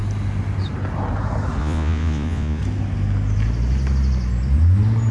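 A car engine running as the car pulls away, its note rising into a short rev near the end.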